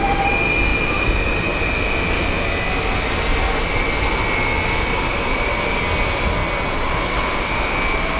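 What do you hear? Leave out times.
A Stadler passenger train running, its motors whining at several pitches that slowly drift over a steady rumble.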